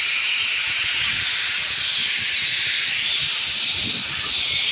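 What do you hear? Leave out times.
Oxygen gas venting from the pipework of an oxygen storage tank: a loud, steady hiss as pressure is released after an oxygen leak. A faint wavering whistle rides on the hiss in the later part.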